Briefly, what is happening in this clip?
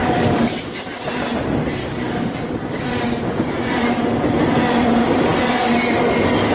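BNSF double-stack container cars rolling past close by: a loud, steady rush of steel wheels on rail with clatter and a steady ringing squeal from the wheels.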